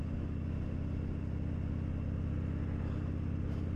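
2016 Harley-Davidson Dyna Fat Bob's V-twin engine running at a steady cruising speed, heard from the rider's seat.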